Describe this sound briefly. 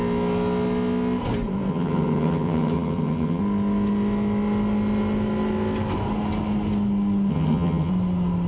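Toyota MR2 race car heard from inside the cabin at speed on track: the four-cylinder engine running hard at high revs.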